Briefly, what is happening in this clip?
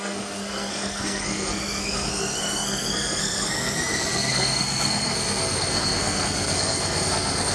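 Whirlpool front-loading washing machine running a spin.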